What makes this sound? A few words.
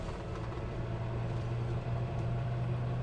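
bus engine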